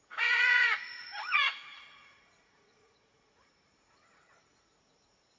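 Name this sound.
macaw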